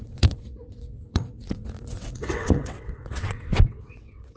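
Bathroom sink faucet being handled: a few sharp knocks and clunks, the loudest near the end, with a brief rasping rush between them.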